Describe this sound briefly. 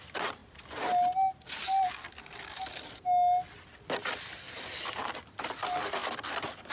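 Gold metal detector giving short, repeated target beeps at one pitch as its coil passes over a buried nugget, between bursts of scraping and rustling.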